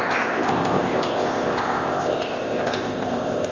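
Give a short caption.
Table tennis rally: the ball clicking sharply off the rackets and the table in a quick run of hits, over a steady background of voices in the hall.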